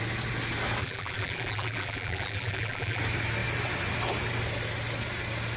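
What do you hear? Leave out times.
Birds chirping over a steady low hum.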